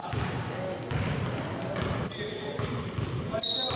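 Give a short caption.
Sounds of a basketball game in an echoing gym. A ball bounces on the hardwood floor again and again, sneakers give short high squeaks, and players and spectators call out and shout.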